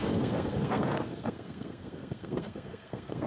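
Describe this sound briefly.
Zetor Major CL 80 tractor's diesel engine running under load as it pulls a power harrow and seed drill through dry soil, with irregular gusty rumble from wind on the microphone.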